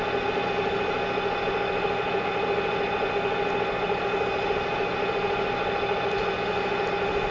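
Metal lathe running steadily at a high spindle speed, its drive giving a constant hum with several steady pitches, while the tool takes a light finishing cut along a mild steel shaft as the carriage is fed slowly by hand.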